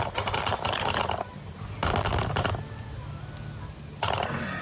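Short runs of clicking and rattling from small hard objects being handled, in three spells: one over the first second and a half, one at about two seconds, and a brief one just after four seconds.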